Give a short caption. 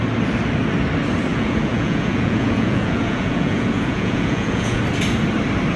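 A New York City Subway R160 train running steadily.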